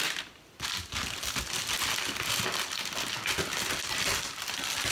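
Packaging crinkling and rustling as hands rummage through a delivery box of chilled groceries, after a short sharp click near the start.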